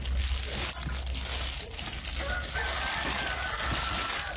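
Thin plastic gloves rustling and wet marinated meat squishing as hands knead marinade into a boiled pig's head in a stainless steel bowl. A rooster crows once in the background, from about halfway in to near the end.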